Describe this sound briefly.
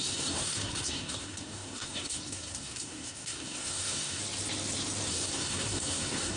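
Beaten eggs frying in hot oil in a wok, sizzling, with scattered knocks and scrapes of a plastic spatula against the wok as the egg is lifted and turned.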